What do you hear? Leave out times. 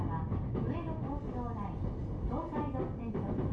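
Steady low rumble of a JR East E233-series electric train running, heard from inside the passenger car, with a voice speaking over it most of the time.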